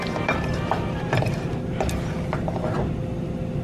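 Long wooden spoon stirring and scraping partly melted sugar around a stainless steel saucepan, with a few irregular clicks as it knocks the pan, while the sugar cooks down to caramel.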